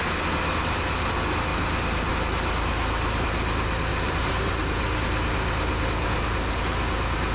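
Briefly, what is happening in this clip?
Chenglong 375 truck's diesel engine running steadily at low revs while the truck is manoeuvred in reverse, heard from inside the cab.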